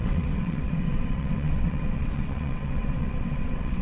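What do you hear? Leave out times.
Siemens Combino tram running along its rails, heard from the driver's cab.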